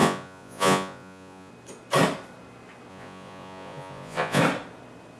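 Channel selector knob of a 1948 Admiral 30A12 television being turned step by step: six loud clicks as the switch snaps from position to position, at uneven intervals, two in quick succession about four seconds in. A faint steady hum runs underneath.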